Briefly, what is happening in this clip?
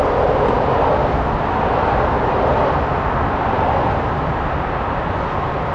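Steady outdoor rumble and hiss.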